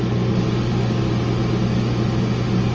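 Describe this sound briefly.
Wood lathe running, spinning a bottle stopper on a mandrel while it is polished with abrasive paste on a paper towel.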